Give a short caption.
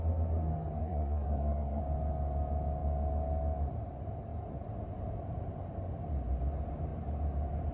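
NABI 42 BRT transit bus heard from inside the passenger cabin while driving.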